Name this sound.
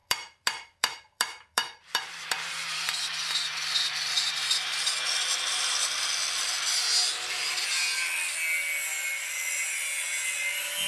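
hammer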